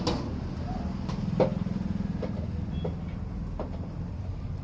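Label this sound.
wok and ladle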